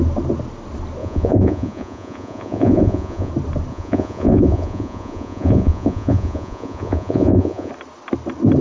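Sea water slapping and sloshing against a fishing kayak's hull in a regular rhythm, about once every second and a half, with a few faint clicks near the end.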